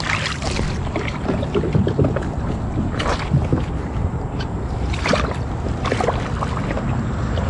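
Feet wading in ankle-deep river water beside a plastic pedal kayak: irregular splashes and sloshing, with a few short knocks.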